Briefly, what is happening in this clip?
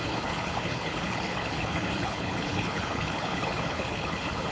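Creek water running steadily over rocks, a constant even rushing.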